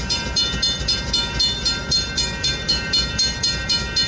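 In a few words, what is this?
crossing bell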